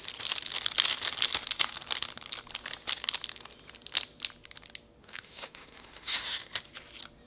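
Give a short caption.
Plastic crinkling as a plastic shopping bag and plastic-packaged goods are handled.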